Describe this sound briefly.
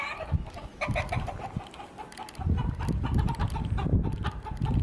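Farmyard chickens calling: hens clucking, with roosters crowing several times.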